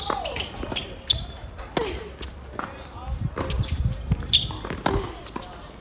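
Tennis rally on a hard court: several sharp strikes of rackets on the ball and ball bounces on the court, with voices in the background.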